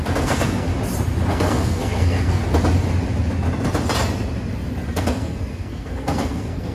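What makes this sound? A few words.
train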